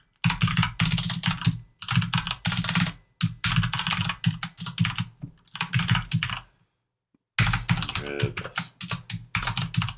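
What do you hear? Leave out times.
Rapid typing on a computer keyboard, in bursts of keystrokes broken by short pauses.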